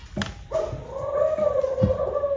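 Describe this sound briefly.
Collared dove cooing its nest call, the male calling the female to the nest.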